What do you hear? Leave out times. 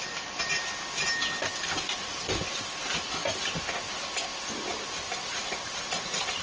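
Light scattered clicks and taps of a pen-type needle oiler and fingers working at the metal frame of a transistor radio's tuning condenser.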